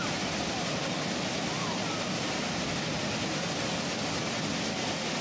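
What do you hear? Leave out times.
Waterfall on a sandstone gorge creek running hard with high water: a steady, unbroken rush of falling and splashing water.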